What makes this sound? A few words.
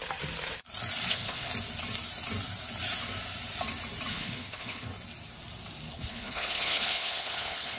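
pouring water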